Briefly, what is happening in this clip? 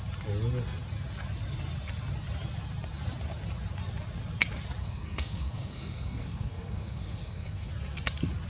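Steady high-pitched insect chorus, with a few faint clicks.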